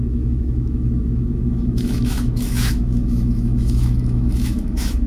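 Tracing paper being peeled off a slab of hardened sugar candy, crinkling and tearing in a few short bursts from about two seconds in, over a steady low hum.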